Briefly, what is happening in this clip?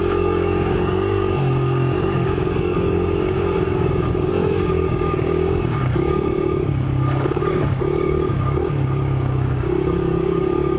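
Small air-cooled single-cylinder four-stroke engine of a 2005 Honda CRF100 dirt bike running continuously on trail.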